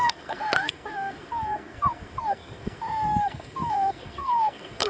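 Border Collie puppy whimpering over and over, wanting cuddles. It gives about ten short, high whines, most of them falling in pitch, with one longer whine in the middle.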